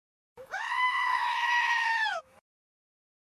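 A single long, high-pitched cry, held steady for nearly two seconds and dropping in pitch as it ends.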